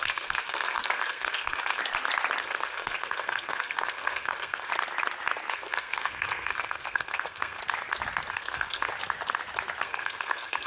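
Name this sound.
audience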